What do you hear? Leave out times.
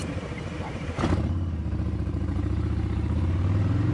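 Motorcycle engine running, its pitch rising and falling.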